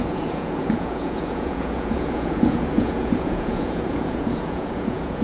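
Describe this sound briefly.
Whiteboard marker squeaking and scratching in short strokes as words are written on the board, over a steady low hum.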